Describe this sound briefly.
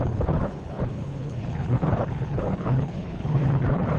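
Wind buffeting the microphone of a bike-mounted camera, over the steady rumble of bicycle tyres on asphalt, with frequent small knocks from bumps in the road.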